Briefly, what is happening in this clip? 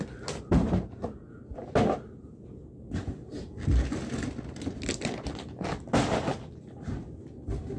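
Cardboard snack boxes and plastic-wrapped snack multipacks being picked up, shuffled and set down: irregular knocks and thumps with handling noise.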